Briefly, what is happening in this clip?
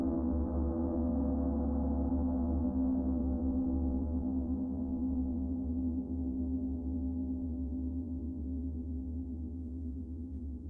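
Large Tibetan gong (model 90ST-II) struck with a round-headed mallet.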